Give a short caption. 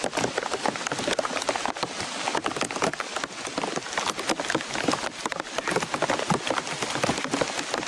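Heavy rain falling, a dense steady patter of drops.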